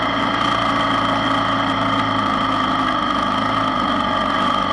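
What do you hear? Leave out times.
ATV engine running steadily at slow trail speed, heard close up from the machine, its pitch staying nearly even throughout.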